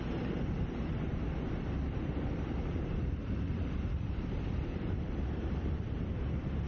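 Wind buffeting the microphone of a riding motorcycle, with the motorcycle's engine and road noise underneath as a steady low rumble.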